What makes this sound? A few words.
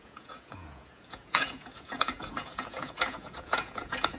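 cylinder liner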